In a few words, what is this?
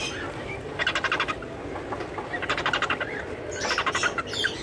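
cockatiel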